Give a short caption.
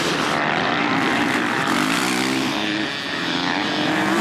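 Motocross dirt bike engines revving hard, their pitch climbing and dropping again and again with throttle and gear changes, as several bikes race through a corner one after another.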